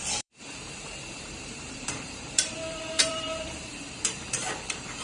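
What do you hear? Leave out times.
Fish curry simmering in a nonstick pan, a steady bubbling hiss with sharp clicks and pops.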